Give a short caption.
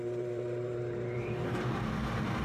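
A ventilation blower on the ductwork switching on with a click and a steady hum.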